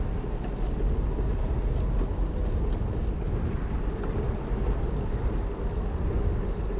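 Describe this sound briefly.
Steady wind rush and low buffeting on a bicycle-mounted action camera's microphone while riding.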